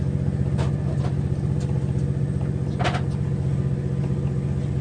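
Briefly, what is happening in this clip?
A passenger train heard from inside the carriage as it pulls away: a steady low drone from its engine and running gear.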